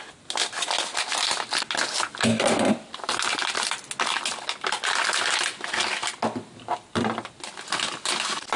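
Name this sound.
plastic bag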